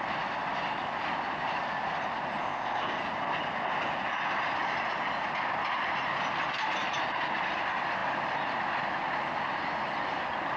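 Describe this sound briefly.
Freight cars of a long mixed train (tank cars and covered hoppers) rolling past, a steady rumble of wheels on rail.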